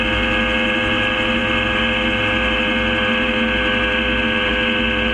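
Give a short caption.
Gyrocopter engine and propeller running at a steady speed: an even, unchanging drone made of several steady tones over a low rumble.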